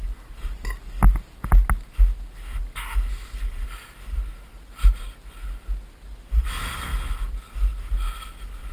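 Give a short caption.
Footsteps in snow on a downhill trail.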